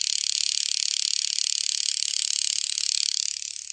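Battery-powered TOMY Arthur toy train engine running, its small motor and gears giving a very loud high whir with a rapid fine ticking. The whir drops to a lower level a little before the end.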